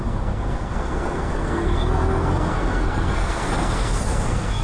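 Road traffic: vehicle engines and tyres making a steady low rumble, with an engine tone rising and falling between about one and three seconds in and a soft hiss a little after three seconds.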